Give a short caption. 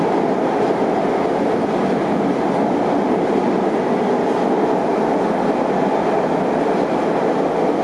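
Interior noise of a CTA Blue Line rapid-transit car running at steady speed: wheels on the rails and undercar equipment, an even, unbroken noise.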